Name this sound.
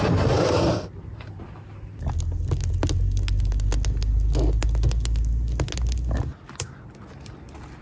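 wood fire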